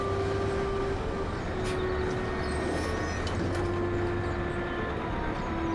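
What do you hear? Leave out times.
Suburban electric train running, with a steady low rumble, a sustained motor hum whose pitch steps lower a few times, and scattered clicks from the wheels and carriage.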